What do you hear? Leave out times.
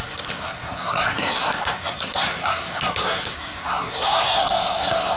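Voices of footballers and coaches calling out during a training drill, with no clear words, mixed with scattered short thuds and knocks.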